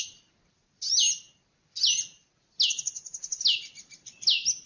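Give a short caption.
Small songbird calls from a bird-lure (pikat) recording of ciblek (bar-winged prinia) and sunbird.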